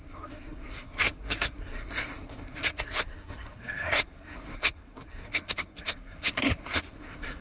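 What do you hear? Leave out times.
Crusts being cut off slices of bread with a knife: scattered light taps and scrapes.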